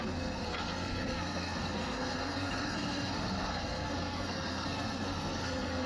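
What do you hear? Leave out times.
Caterpillar 320C hydraulic excavator working: diesel engine and hydraulics running steadily under load, with a whine that wavers up and down in pitch as it digs and swings. Scattered knocks come from soil and rocks landing in a dump truck's steel bed.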